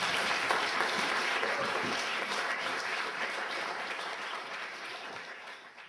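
Audience applauding, a dense spatter of many hands clapping that gradually fades out near the end.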